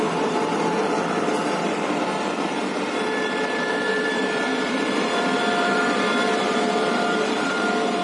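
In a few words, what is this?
diesel locomotive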